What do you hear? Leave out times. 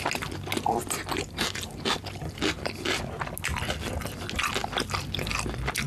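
Close-miked eating of a double bacon cheeseburger: bites and continuous chewing, full of small crunches and wet mouth clicks throughout.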